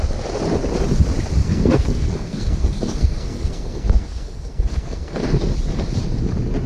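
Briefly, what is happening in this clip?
Wind buffeting an action camera's microphone while snowboarding downhill, a steady rumble mixed with the hiss and scrape of a snowboard sliding over snow.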